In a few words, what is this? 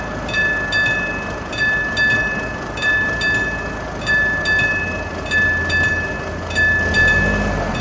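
level crossing bell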